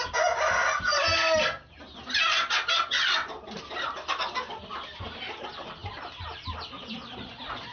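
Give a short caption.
Chickens clucking in a poultry yard.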